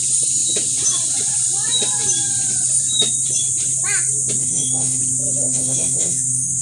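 Outdoor ambience: a steady high hiss and a low steady hum, with faint distant calls now and then and a few light clicks.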